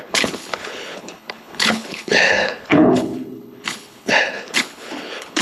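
Boots crunching and sliding in dry, slippery grass on a steep slope, in short irregular bursts, with sniffing and heavy breathing between them.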